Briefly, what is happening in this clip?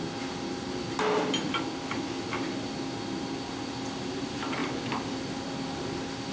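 Steady hum from a profile bending machine.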